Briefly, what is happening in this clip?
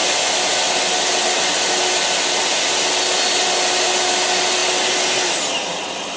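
Plunge router running steadily with a constant whine, cutting a T-track dado in plywood.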